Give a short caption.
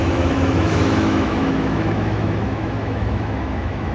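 JR Hokkaido H100 diesel-electric railcar pulling out and moving away, its diesel engine running with a faint rising electric whine as it gathers speed. A steady low hum remains after it has gone.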